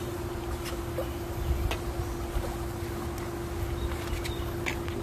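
A quiet, steady low hum with a rumble beneath it, and a few faint short clicks and taps.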